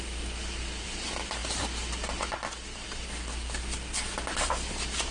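Pages of a hardcover picture book being opened and turned by hand: a few short paper rustles and taps, over a steady low hum.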